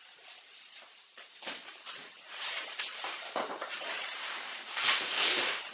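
Cardboard and packaging rustling and scraping as a large shipping box is handled and its contents are pulled at. It comes in irregular bursts that grow louder through the second half.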